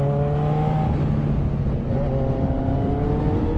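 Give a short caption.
Onboard sound of a 2010 Yamaha FZ1-N's inline-four engine under way, with heavy wind rush on the microphone.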